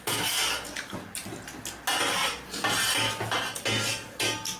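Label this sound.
cutlery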